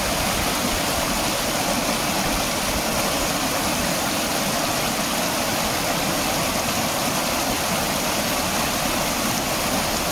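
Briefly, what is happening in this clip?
Muddy floodwater from heavy rain running in shallow channels over gravel and around rocks in a swollen wadi.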